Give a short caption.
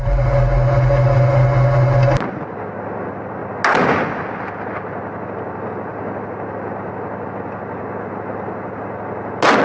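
A tank's engine drones steadily, heard from a camera mounted on the turret.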